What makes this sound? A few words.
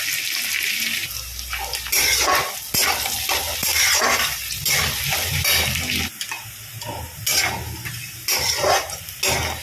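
frying food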